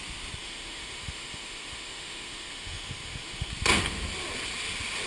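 A person plunging into a waterfall pool: a splash about three and a half seconds in that hisses on for a second or two, over a steady rush of falling water.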